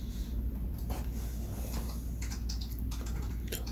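Computer keyboard typing: scattered, irregular key clicks, over a steady low hum.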